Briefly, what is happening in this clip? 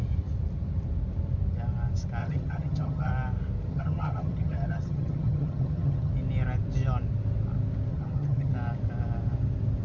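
Steady low rumble of a car's engine and tyres heard from inside the cabin while driving in slow city traffic, with short faint snatches of a voice on and off.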